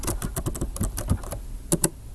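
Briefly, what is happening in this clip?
Typing on a computer keyboard.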